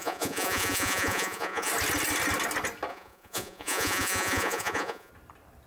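Small go-kart engine being pull-started with the choke on: after each pull of the recoil rope it fires and runs roughly for a second or two, then dies, several times over.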